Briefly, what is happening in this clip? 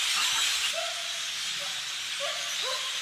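A large flock of migrating blackbirds calling together as a steady, hissing chatter.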